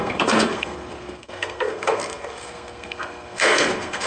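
Steel wrench clinking against the nut and bolts on a lawn tractor's starter motor: a few sharp metal clicks with a short ring shortly after the start, then a quick cluster of them near the end.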